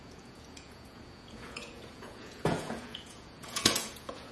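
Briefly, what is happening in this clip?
Scattered knocks and clinks of small objects being handled.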